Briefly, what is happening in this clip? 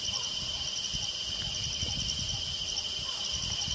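Steady outdoor insect chorus.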